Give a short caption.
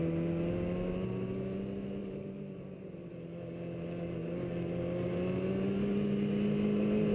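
Yamaha snowmobile engine running under throttle along a trail, its pitch rising and falling as the rider works the throttle.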